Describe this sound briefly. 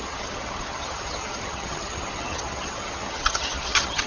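Near-quiet outdoor ambience: a steady, high-pitched insect buzz.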